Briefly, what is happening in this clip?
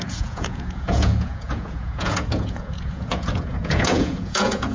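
Handling noises as a car door stands open and a cardboard box of pistons is picked up and moved.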